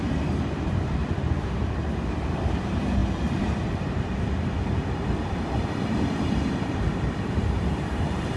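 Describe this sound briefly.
Thalys high-speed train rolling along the platform.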